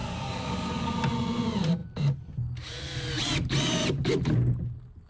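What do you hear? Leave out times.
Cordless drill driving screws into a wooden box: about seven short runs of motor whine, the pitch climbing and sagging as each screw goes in and seats.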